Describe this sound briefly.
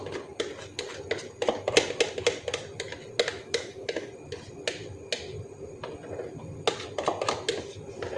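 Beaten eggs frying in a hot oiled pan: a low sizzle with many irregular sharp crackles and pops as the egg sets in the oil.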